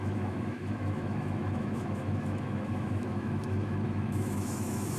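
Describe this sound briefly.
Metal lathe running steadily with an alternator rotor spinning in the chuck, while a strip of abrasive cloth is held against its copper slip rings to polish off rough scoring. A steady low hum with a high hiss on top.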